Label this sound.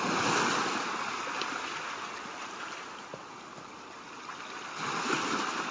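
ocean waves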